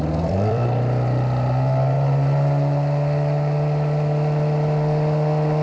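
1983 Mercury 9.8 hp two-stroke outboard motor being throttled up under way. Its pitch climbs sharply under half a second in, then holds steady at the higher speed.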